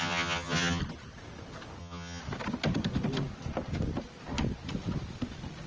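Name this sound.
cordless driver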